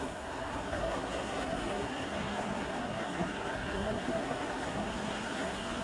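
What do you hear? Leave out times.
Two-section 2M62U diesel locomotive running past.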